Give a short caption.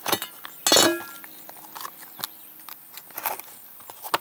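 Roofing work with asphalt shingles.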